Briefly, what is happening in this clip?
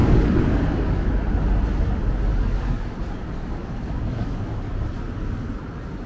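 City street traffic, with one vehicle passing close by.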